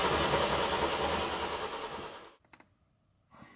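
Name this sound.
car starter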